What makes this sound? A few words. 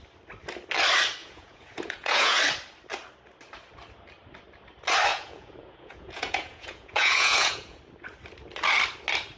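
packing tape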